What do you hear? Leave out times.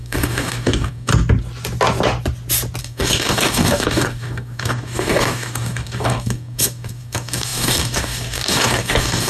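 Paper banknotes rustling and crinkling as they are leafed through and sorted by hand, in short irregular bursts, over a faint steady low hum.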